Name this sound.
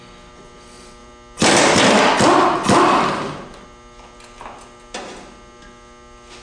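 air tool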